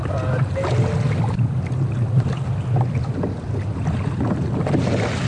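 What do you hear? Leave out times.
Wind buffeting the microphone in a steady low rumble over water sloshing against a kayak's hull.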